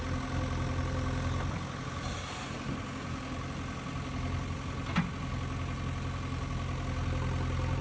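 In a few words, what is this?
engine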